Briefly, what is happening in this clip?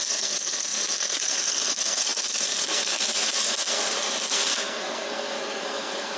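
Stick-welding arc crackling steadily as an electrode runs a fillet weld on a steel lap joint at about 80 amps.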